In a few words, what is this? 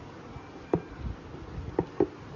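food handling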